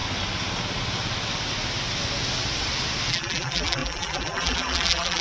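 Heavy rain falling steadily, with the hiss of traffic on a wet road and the low rumble of a vehicle passing near the end.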